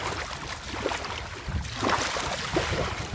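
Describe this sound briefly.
Wind buffeting the microphone.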